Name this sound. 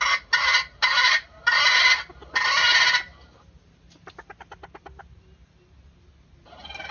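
chicken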